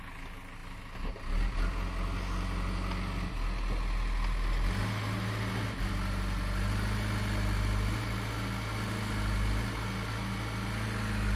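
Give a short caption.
Diesel engine of a JCB 3DX backhoe loader running under load as it drives and pushes earth. Its note steps up and down repeatedly with the throttle.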